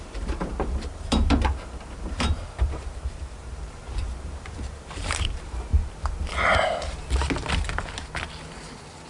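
Tie-down strap webbing and its metal buckle being threaded and pulled tight over plastic recovery tracks: irregular clicks, knocks and rattles of the buckle against the plastic, over a low rumble.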